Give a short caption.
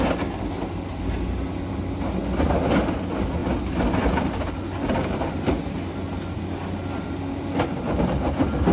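Diesel engines of an MST crawler excavator and a Komatsu D85EX crawler bulldozer running together under load. Repeated knocks and clatter come from steel tracks and from rock being broken and scraped out of the cut by the excavator bucket.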